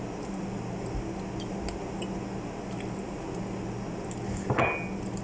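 One sharp clink with a short ring about four and a half seconds in: a hard object striking the ceramic bowl. Under it run a steady low hum and faint small clicks.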